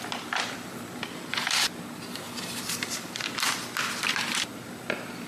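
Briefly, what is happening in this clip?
Parts of an IKEA BLÅSVERK table lamp, including its metal post, being handled and fitted together: scattered light clicks and taps.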